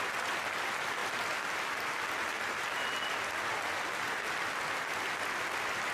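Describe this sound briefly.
Large church congregation applauding steadily.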